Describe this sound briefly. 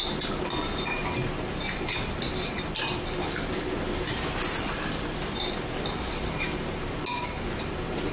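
Cutlery clinking and tapping against dishes while eating: sharp, irregular clicks scattered throughout, some louder than others.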